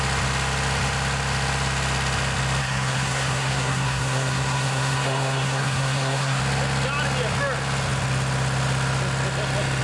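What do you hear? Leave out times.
Mitsubishi Lancer Evolution VIII's turbocharged 4G63 inline-four idling steadily on its newly installed fuel system, while its fuel pressure regulator is set at idle.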